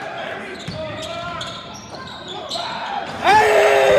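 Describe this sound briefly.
A basketball game in a reverberant gym: the ball bounces on the hardwood floor, and players and spectators call out.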